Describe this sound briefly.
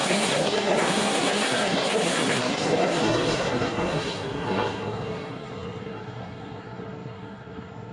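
Freight train of autorack cars rolling past at close range.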